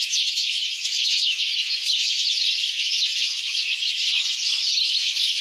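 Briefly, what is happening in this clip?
Many small songbirds chirping and twittering together in a dense, unbroken chorus at a steady level.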